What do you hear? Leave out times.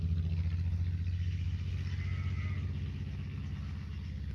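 A motor vehicle driving past.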